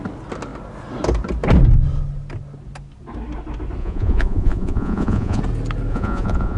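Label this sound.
car engine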